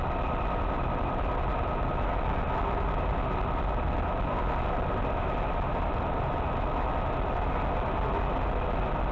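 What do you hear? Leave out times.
MÁV M44-class diesel shunting locomotive's engine running steadily and loudly: a heavy low rumble with a steady high whine over it.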